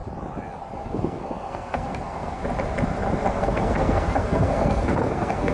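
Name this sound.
wind noise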